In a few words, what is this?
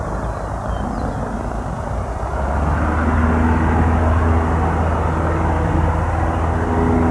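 propeller airplane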